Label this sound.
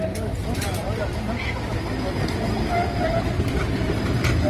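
tram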